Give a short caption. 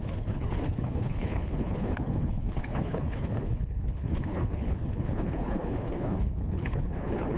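Wind buffeting the microphone over the steady rumble of mountain bike tyres rolling fast on a gravel trail, with frequent short clicks and rattles from the bike and loose stones.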